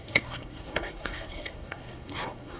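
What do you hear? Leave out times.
Hands handling cosmetic packaging: irregular clicks and taps of a plastic cosmetic pen and its cap, with short rustles of a plastic bag and a cardboard product box being opened.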